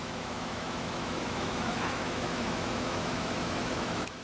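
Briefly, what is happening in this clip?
Steady machinery hum with a rushing air noise, like fans or motors running.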